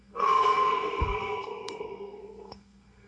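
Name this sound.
sigh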